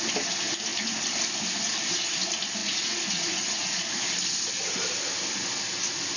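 Kitchen faucet running steadily into a stainless steel sink. The water pours through a plastic sprouter cup of seeds and drains out of its bottom, rinsing the seeds.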